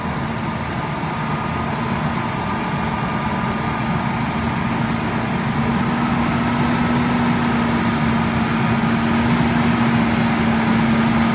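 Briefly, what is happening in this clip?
Case IH Magnum 370 CVX tractor's diesel engine running as the tractor drives closer, growing steadily louder, its steady engine note stepping up and down a little in pitch.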